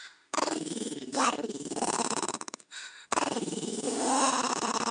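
A small fluffy white dog vocalizing in two long, rough, drawn-out stretches of about two seconds each, with a brief pause between them.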